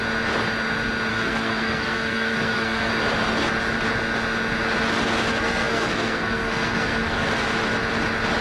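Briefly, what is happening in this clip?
Skywalker 1900 RC plane's electric motor and propeller whining steadily over a rush of wind noise.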